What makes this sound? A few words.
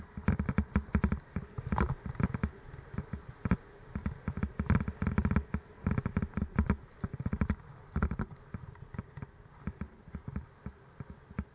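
bicycle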